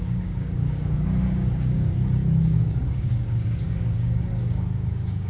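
A steady low motor-like rumble, a little stronger in the middle, with a few faint clicks.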